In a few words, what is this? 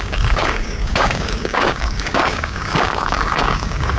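footsteps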